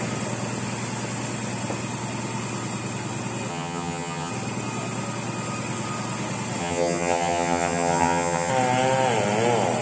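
Two-stroke chainsaw engine running steadily. About six and a half seconds in, a drawn-out, wavering voice rises over it for some three seconds, and it comes again briefly near the end.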